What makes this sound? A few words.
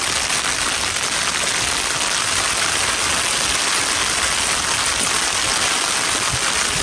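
rain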